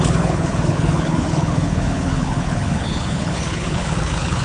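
Motor traffic on a busy city street: vehicle engines running close by with a steady low rumble under general street noise.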